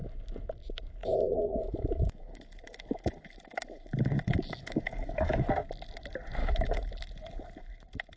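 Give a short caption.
Muffled underwater sound picked up by a submerged camera: a low water rumble and gurgling with scattered clicks and knocks.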